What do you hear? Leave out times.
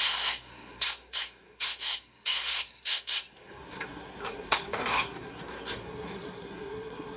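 A saw-sharpening grinder runs with a steady hum while its wheel grinds the teeth of a circular saw blade in about seven short, loud, harsh bursts.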